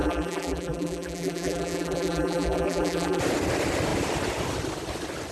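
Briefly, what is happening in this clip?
Sea surf.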